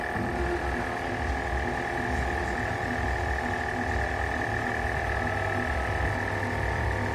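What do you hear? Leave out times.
Portable 12 V tyre-inflator compressor running steadily with a fast pulsing chug and a steady whine, pumping air into a car tyre.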